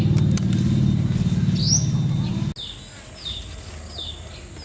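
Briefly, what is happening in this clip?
Small birds chirping over and over in short, quick rising notes.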